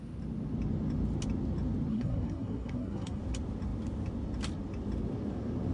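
Steady low rumble of a diesel pickup truck driving, heard from inside the cab, with engine and road noise and a few light ticks from loose items rattling.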